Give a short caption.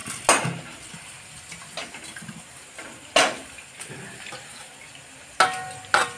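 Water splashing as raw chicken pieces are washed and handled in a steel bowl, with about six sharp knocks and clinks against the metal.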